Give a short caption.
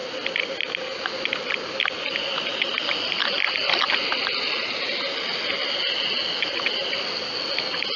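Underwater sound picked up by a camera being towed and lowered through a lake.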